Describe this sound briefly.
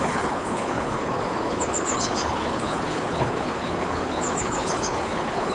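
Steady hum of distant city noise.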